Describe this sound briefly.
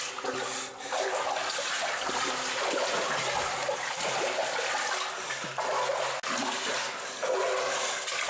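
Feet wading through water in a flooded narrow tunnel, with continuous irregular splashing and sloshing.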